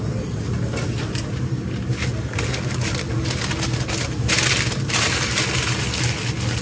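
Deli sandwich paper crinkling and rustling as a sub is wrapped in it by hand, busiest in the second half. A steady low hum sits underneath.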